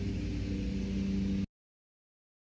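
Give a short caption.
Steady hum of a running machine: a low drone with two strong steady tones.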